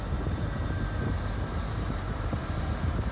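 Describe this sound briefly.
Diesel multiple unit moving through the station.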